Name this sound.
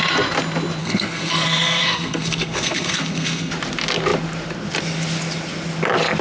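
cordless ratchet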